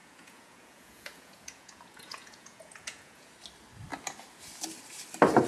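Oil-based wood stain poured from a metal tin into a plastic pot, with light handling clicks and small drips and splashes. Near the end, a short knocking thud as the tin is set back down on a wooden bench, the loudest sound.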